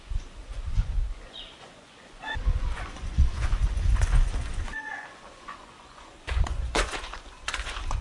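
Gusts of wind buffeting the microphone, giving loud rumbling bursts, with a few short bird calls in the background and some scuffing footsteps on dirt near the end.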